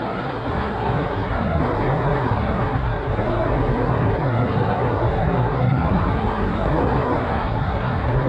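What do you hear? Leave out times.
Steady rush of airflow over the microphone of a camera riding on a radio-controlled glider in flight, swelling and easing in strength, with no motor tone heard.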